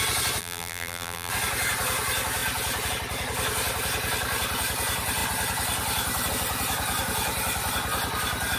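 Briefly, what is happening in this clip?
Sawmill band saw and its drive running steadily, a loud even drone with a fast low pulsing throughout.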